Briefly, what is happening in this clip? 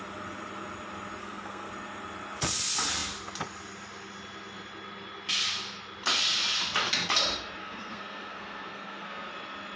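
HDPE bottle blow-moulding machine running.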